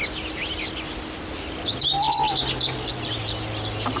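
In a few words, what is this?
songbird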